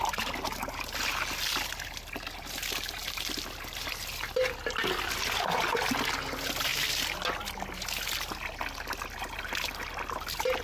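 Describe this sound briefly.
Soapy water scooped from a bucket with a steel mug and poured over a bicycle, trickling and splashing onto the concrete, with several short sharp knocks along the way.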